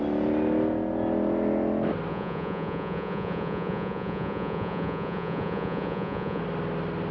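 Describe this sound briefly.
Car chase: car engines revving hard and tires squealing, the pitch climbing and falling as the cars accelerate and corner.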